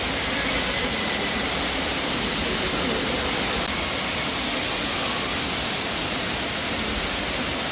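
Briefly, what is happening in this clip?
Steady rush of falling water from an indoor waterfall inside a glass greenhouse dome, its brightness shifting abruptly a few times.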